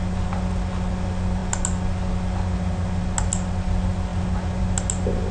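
Computer mouse button clicked three times, each click heard as a quick press-and-release pair, spaced about a second and a half apart, over a steady low hum.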